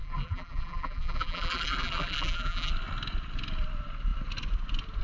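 Wind rumbling and buffeting on the microphone while riding a Talaria Sting electric dirt bike across pavement, with no engine note.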